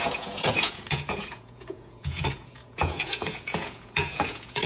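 A wooden spatula stirs puffed lotus seeds (makhana) around a dry nonstick frying pan, making irregular scrapes and light knocks as the seeds are dry-roasted without ghee.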